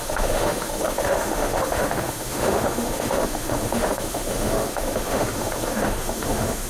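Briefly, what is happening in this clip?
Water sloshing and splashing in a bowl while dried tofu skin is soaked and rubbed in starch water to wash the dust and sand out of it, with many small irregular crackles.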